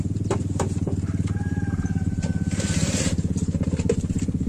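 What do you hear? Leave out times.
A steady low motor drone with a fast, even pulse.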